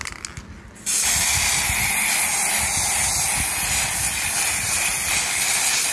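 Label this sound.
spray paint can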